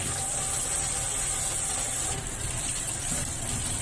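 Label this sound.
water tap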